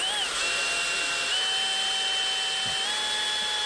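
DeWalt XR cordless drill running a bit into a small metal tab, its motor whining with the pitch stepping up twice as the speed rises. The bit is blunt and barely cutting, which the driller calls "a little blunt."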